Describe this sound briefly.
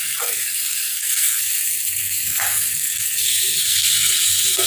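Chopped onions, tomatoes and green chillies sizzling in hot oil in a stainless steel pan, stirred with a steel spatula that scrapes against the pan a few times.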